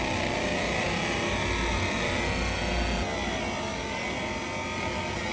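Laser marking machine running while it engraves a phone's metal back: a steady hissing, buzzing machine noise that shifts slightly about two and a half seconds in.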